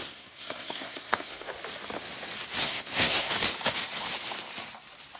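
Thin plastic shopping bag rustling and crinkling as it is grabbed and lifted, loudest about two and a half seconds in.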